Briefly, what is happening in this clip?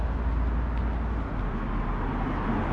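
Busy road traffic: a steady low rumble of engines and tyres.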